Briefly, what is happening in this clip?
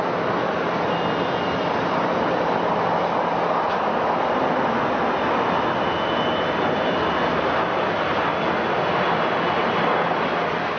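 Steady jet noise from a twin-engined regional jet's turbofans as it climbs out after takeoff.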